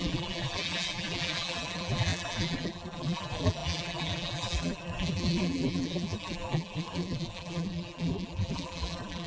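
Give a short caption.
Claas Jaguar 980 self-propelled forage harvester working through standing corn, its engine and chopping gear a loud, steady drone, with a Fendt tractor pulling a silage dumper alongside.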